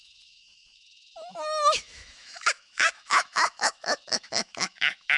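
Steady chirring of night insects, then a short rising vocal cry about one and a half seconds in, followed by a rapid string of short yelping sounds, about five a second.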